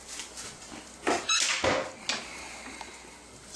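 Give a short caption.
Kitchen utensils and a cooking pot being handled: a string of clinks and knocks.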